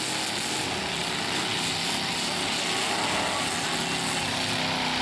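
Engines of several demolition derby trucks running hard together, a dense steady engine din with no single clear crash.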